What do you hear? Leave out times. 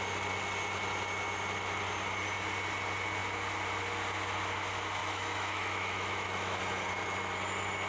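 Steady engine noise, an even low hum with a high whine over it, holding at the same level throughout.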